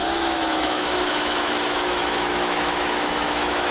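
Rock & Rocker electric pressure washer starting as the trigger is pulled: its motor and pump spin up with a short rising whine, then run steadily under the hiss of the water jet from the 25-degree tip spraying the vinyl siding.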